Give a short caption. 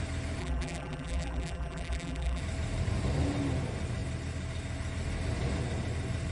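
Scania S tractor unit's diesel engine idling steadily, heard from inside the cab.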